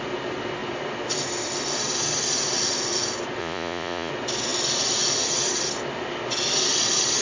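Wood lathe running with a steady hum while a hand-held turning tool cuts the spinning black walnut vase blank. There are three cutting passes, each a couple of seconds of hiss, the first starting about a second in.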